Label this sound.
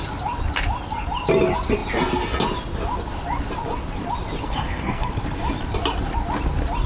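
wok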